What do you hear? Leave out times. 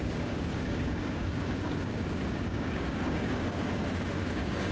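Double-stack intermodal well cars of a freight train rolling past close by: a steady, loud rumble of steel wheels on rail, with a constant patter of clicks from the wheels over the track.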